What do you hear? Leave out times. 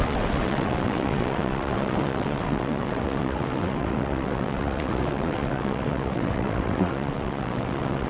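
Whitewater rapids rushing: a steady, loud wash of moving river water.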